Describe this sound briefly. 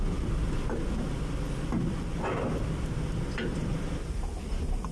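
Hammer tapping on a socket held against the centre of a pickup's front wheel hub, metal on metal. A few scattered knocks come first.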